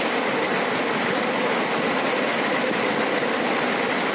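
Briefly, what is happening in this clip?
A room fan running steadily: an even whooshing noise with a faint steady hum under it.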